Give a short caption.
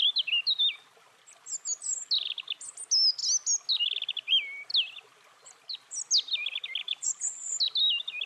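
European robin singing.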